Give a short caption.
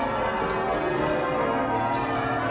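York Minster's heavy ring of twelve church bells, cast in 1925, change ringing in full circle. The bells strike one after another in an even, unbroken rhythm as the rows descend and repeat, heard from the ringing chamber below the bells.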